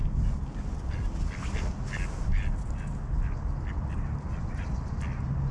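Mallard ducks giving a series of short quacks over a steady low background rumble.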